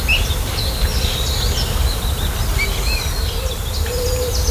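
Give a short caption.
Birds calling over the water.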